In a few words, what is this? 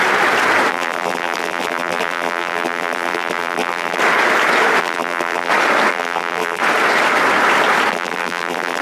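audience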